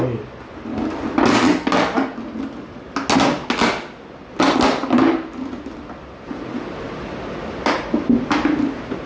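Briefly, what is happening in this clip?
Empty plastic mineral-water bottles crackling and crinkling as they are squeezed and handled. A series of sharp, irregular crackles.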